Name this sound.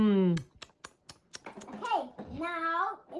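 chalk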